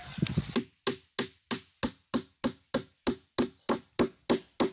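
Claw hammer striking wood in quick, even blows, about three a second, starting about a second in.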